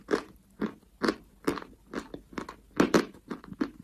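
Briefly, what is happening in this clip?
Close-miked biting and chewing of dry, crumbly white chalk.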